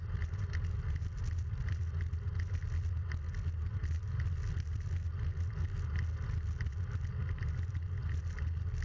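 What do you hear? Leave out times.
Wind buffeting the microphone of a handlebar-mounted action camera on a road bike at speed: a loud, steady low rumble, with tyre noise on asphalt and scattered faint clicks.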